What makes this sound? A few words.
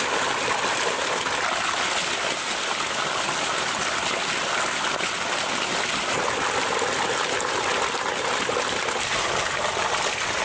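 water flow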